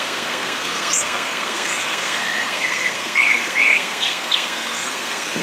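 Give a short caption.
Several birds chirping and calling at a lagoon: a steady stream of short, quick chirps and twitters.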